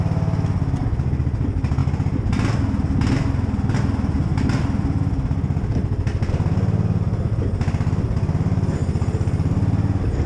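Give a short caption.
Engine of an engine-swapped Poulan riding lawn mower running steadily as it warms up after a choked cold start.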